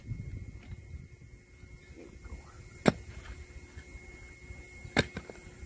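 Steel spade blade striking into dry soil and roots around a dead tree stump: three sharp strikes, the second about three seconds after the first and the third about two seconds later. A parked car's air conditioning hums faintly underneath.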